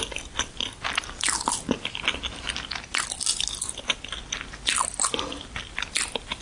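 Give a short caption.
Close-miked eating of moist dark chocolate cake in chocolate sauce: sticky, wet chewing with many sharp mouth clicks, and a metal fork cutting pieces from the cake now and then.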